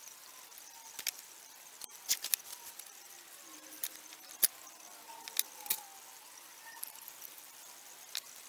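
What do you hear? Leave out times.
Irregular sharp clicks and taps of small metal parts and tools being handled as an SU HIF6 carburettor is put back together, with a faint hiss and faint wavering tones in the background.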